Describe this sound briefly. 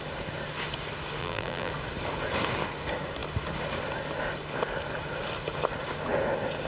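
Footsteps through forest undergrowth: boots on leaf litter and brush rustling against clothing, with scattered small snaps and crackles. A steady low hum runs underneath.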